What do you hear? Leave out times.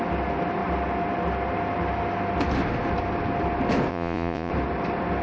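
Forge shop machinery running loud and steady.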